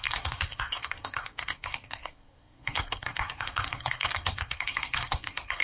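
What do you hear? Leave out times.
Fast typing on an Epomaker SK64S mechanical keyboard with lubed Gateron Black linear switches: a quick, steady run of keystrokes.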